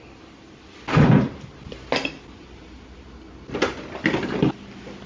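Refrigerator being opened and searched: a dull thump about half a second in, a sharp click, then a cluster of knocks and rattles near the end as items inside are handled.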